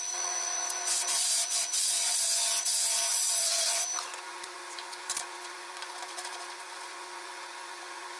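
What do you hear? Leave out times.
Wood lathe turning: a gouge cutting a spinning wooden blank, a rough shaving and scraping noise with bursts as the tool bites.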